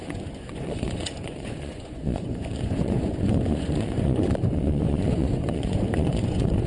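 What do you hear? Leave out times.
A mountain bike riding over a dirt trail, with tyre noise and scattered clicks and rattles from the bike, under a heavy rush of wind on the microphone.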